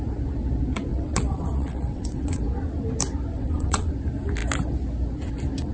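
Light clicks and scrapes, about a dozen scattered over several seconds, as a painting knife trims soft sealing wax around a brass wax-seal stamp on a silicone mat and the stamp is worked free, over a low steady background rumble.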